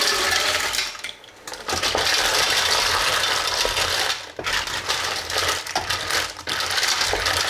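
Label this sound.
mussel shells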